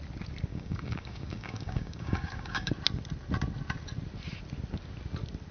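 A paper drip-coffee filter bag being unfolded and hooked onto the rim of a metal mug: crinkling paper and light clicks of handling, over a steady low rumble.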